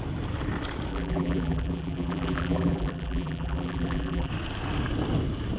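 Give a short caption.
Wind buffeting the microphone over the rumble and rattle of a mountain bike riding fast on a rough dirt trail.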